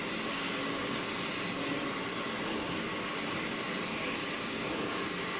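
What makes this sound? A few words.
hand dryer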